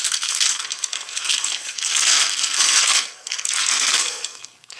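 Plastic TOMY toy freight trucks rattling and clicking along plastic track as the train runs past, a dense clatter of small plastic knocks that swells, peaks about two to three seconds in and dies away near the end.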